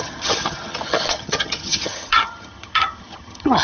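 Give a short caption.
A spatula stirring and scraping doenjang sauce in a frying pan on a gas camp stove, with a string of taps and two short ringing clinks against the pan.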